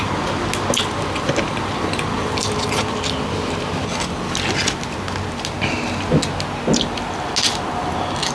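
The spiny shell of cooked king crab legs cracking and crunching as it is broken apart by hand, in irregular sharp clicks, with chewing in between.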